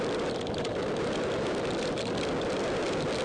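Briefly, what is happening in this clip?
Honda ST1100 V4 motorcycle riding through heavy rain: a loud, steady rush of wind, rain and engine drone on the bike-mounted camera's microphone.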